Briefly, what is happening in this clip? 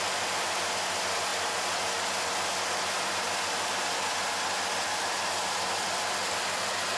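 Yanmar AE447 combine harvester running under working load as it cuts and threshes standing grain. Its engine and threshing machinery make a loud, steady drone carrying a few constant whining tones.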